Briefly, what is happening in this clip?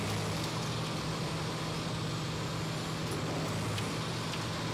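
Tracked hydraulic excavator's diesel engine running steadily, its note stepping up and down as the hydraulics take load while the bucket works the top of a stone wall. A few sharp knocks of the bucket striking stone stand out.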